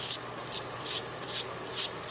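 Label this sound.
palette knife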